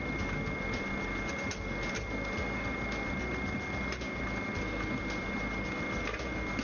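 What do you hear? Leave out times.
Steady cockpit noise of a twin-engine airliner taxiing slowly at idle power: a constant high whine over a dense low rumble, with a few faint clicks.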